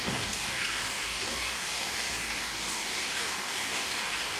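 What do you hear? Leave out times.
A steady rushing hiss, broken by three dull low thuds.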